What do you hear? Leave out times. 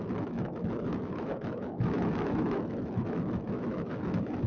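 Many fireworks going off all over a city at once: a dense, unbroken crackle of bangs that blends into a steady rumble, without a lull.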